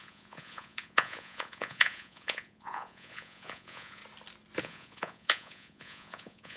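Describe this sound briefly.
Gloved hands rubbing dry seasoning into raw mutton chunks in a glass bowl: irregular crinkling of the plastic glove and squelching of the meat, with light knocks of meat against the glass. A faint steady hum sits underneath.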